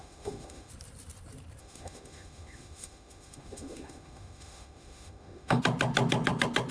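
Ratchet wrench clicking rapidly while undoing the muffler bolts, about a dozen sharp clicks in a second and a half near the end, after faint tool-handling noises.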